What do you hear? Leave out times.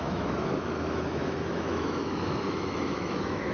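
Diesel engine of a Metalpar Petrohue city bus on a Mercedes-Benz OH1420 chassis, a six-cylinder Mercedes-Benz OM366A, running steadily under load as the bus moves off, mixed with street traffic noise.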